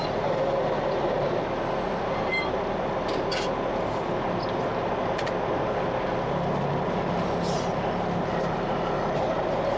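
Diesel semi-truck engine running steadily at low speed as the tractor creeps forward, heard from inside the cab, with a few faint clicks.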